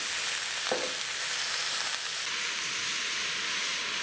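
Diced root vegetables, onion and dried fruit sizzling as they fry in a hot cast-iron Dutch oven over a gas burner. Two brief knocks or scrapes come near the start and about half a second in.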